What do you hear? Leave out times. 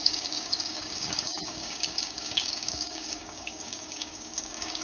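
Beaten egg mixture with onion and chilli frying in hot sesame oil in a small non-stick pan: a dense, steady sizzle and crackle.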